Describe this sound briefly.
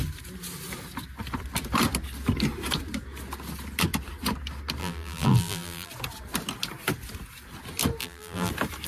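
Engine intake manifold being tugged and wiggled free by hand: irregular clicks, knocks and rubbing of the manifold and its hoses and fittings, with a few sharper knocks.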